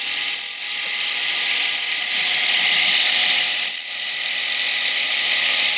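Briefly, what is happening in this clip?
A hand-held chisel cuts into the face of a wooden disc spinning on a belt-driven wood lathe: a steady hissing scrape of wood being turned, over the steady hum of the lathe.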